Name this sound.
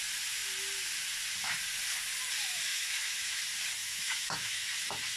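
frying pan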